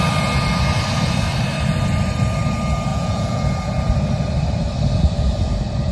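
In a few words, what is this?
jet engine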